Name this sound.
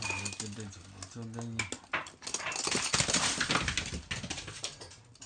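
plastic packaging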